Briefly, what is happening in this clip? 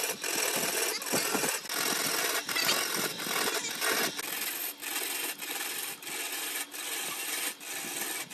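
A hand-held turning tool cutting into a large wooden blank spinning on a wood lathe, throwing off chips. It makes a continuous rough, scraping cut, broken by many brief dips as the tool bites the uneven surface.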